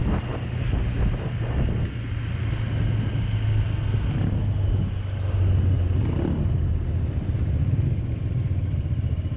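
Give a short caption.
A 2021 Honda PCX 125 scooter's single-cylinder engine running while under way, with heavy wind noise on the microphone.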